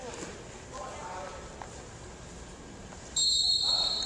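A referee's whistle blown once, a short shrill trilling blast near the end, over faint voices echoing in a gym.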